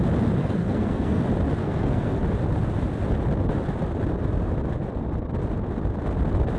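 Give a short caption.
Express passenger train running at speed, heard from an open coach door: a steady low rumble of wheels on the rails mixed with wind buffeting the microphone.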